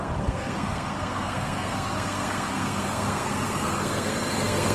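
Steady traffic noise from vehicles running along a highway, with a low engine hum, swelling slightly near the end.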